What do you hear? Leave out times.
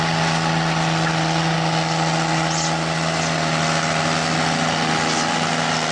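Kubota compact tractor engine running at a steady, unchanging pitch as it tows a pulling sled.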